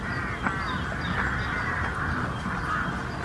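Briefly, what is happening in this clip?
Farmyard chickens clucking, with small birds chirping, short repeated calls throughout and scattered sharp clicks.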